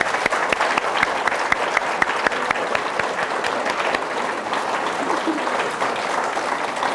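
Audience applauding, many people clapping at a steady level.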